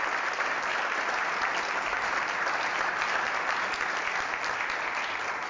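Audience applauding steadily, with the clapping easing off only at the very end.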